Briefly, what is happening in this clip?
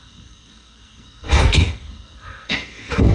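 Two dogs play-wrestling.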